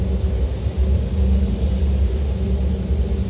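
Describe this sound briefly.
Steady low rumble with an even hiss above it: a paint booth's air-handling fans running while compressed air is fed through a hose to a spray gun being worked over a car's bonnet.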